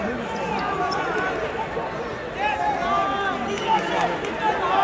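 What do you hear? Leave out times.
Arena crowd of spectators and coaches shouting at once, many overlapping voices with no let-up.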